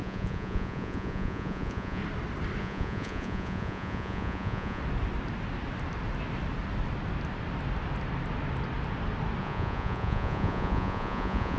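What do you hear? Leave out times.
Steady low rumble of outdoor background noise, with a few faint ticks above it.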